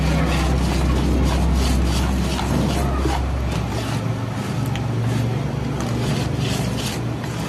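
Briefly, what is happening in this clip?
Wire whisk beating thick glutinous rice flour batter in a stainless steel bowl: quick repeated scrapes and ticks of the wires against the metal.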